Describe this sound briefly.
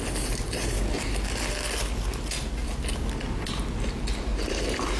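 Close-up biting and chewing of a deep-fried bread cake, with many short crunches and crackles from the crisp crust, over a low steady hum.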